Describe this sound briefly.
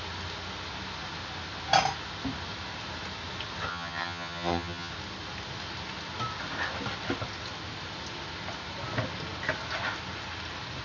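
Potato fries sizzling steadily in hot oil in a wok.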